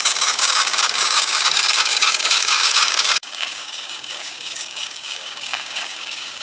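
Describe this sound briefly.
Wilesco live-steam model traction engine running and rolling over concrete: a fast, steady metallic clatter from its small steam engine, chain drive and metal-rimmed wheels.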